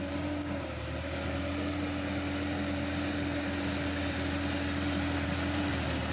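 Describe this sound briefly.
Sonalika DI-50 RX tractor's diesel engine running steadily under load while it drives a rotary tiller through flooded paddy mud.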